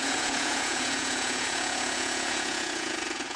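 A machine running steadily, loud and noisy with a thin high whine, dying away near the end.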